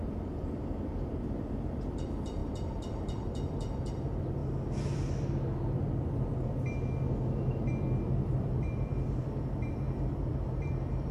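HO scale model train running on the layout, with a steady low rumble. A run of quick clicks, about four a second, comes about two and a half seconds in, and from a little past halfway a short high tone repeats about once a second.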